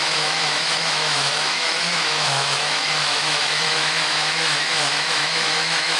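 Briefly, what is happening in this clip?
Electric random orbital sander running steadily on the table's epoxy river, wet-sanding the cured epoxy with fine-grit wet/dry paper. Its motor pitch shifts slightly now and then.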